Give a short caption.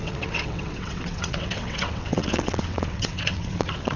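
Child's bicycle with training wheels rolling over brick paving, giving light, irregular clicks and rattles.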